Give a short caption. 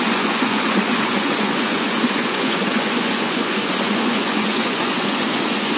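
Small waterfall tumbling over stepped rock ledges and the shallow stream riffling over stones below it, a steady even rush of water. The river is running low in dry weather.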